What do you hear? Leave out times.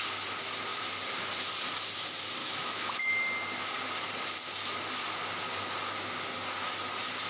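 Electric grooming clipper fitted with a vacuum hose, running steadily as it shaves a Persian cat's coat, with the vacuum's suction as a constant whir.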